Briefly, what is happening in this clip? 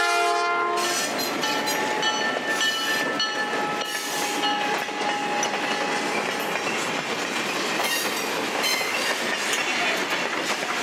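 Diesel locomotive MKT 142 sounding its multi-tone air horn in three long blasts as it nears a grade crossing.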